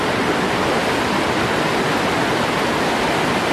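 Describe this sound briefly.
Loud, steady rush of a large waterfall in heavy flow, the Chaudière Falls, with white water churning below.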